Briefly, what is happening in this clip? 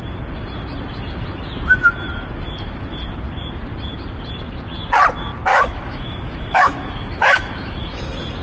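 A dog barking in short, sharp barks.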